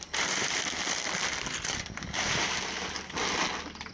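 Plastic packs of banana chips crinkling and rustling as they are picked up and arranged by hand, in irregular bursts with a short lull about two seconds in.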